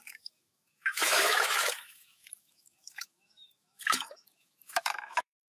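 Water poured from a plastic scoop into a metal pot, one splashing pour about a second in, then two shorter, sharper splashes and knocks as the scoop dips back into the water in the pot.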